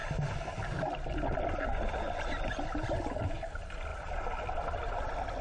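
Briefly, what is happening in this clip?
Muffled underwater sound of scuba divers breathing through their regulators.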